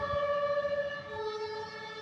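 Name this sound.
fire engine siren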